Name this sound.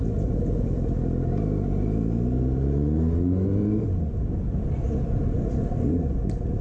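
motorcycle engine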